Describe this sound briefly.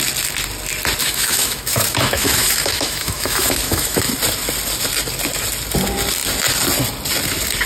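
Plastic bubble wrap crinkling and crackling as it is cut with scissors and pulled apart by hand, with many irregular sharp clicks.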